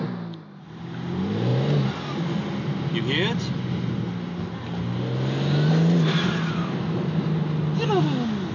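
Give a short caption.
BMW M4 G82's twin-turbo straight-six accelerating hard in several pulls, its note climbing in pitch with each.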